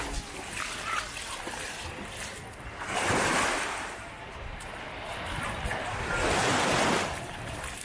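Sea waves breaking and washing up the beach, three swells about three and a half seconds apart.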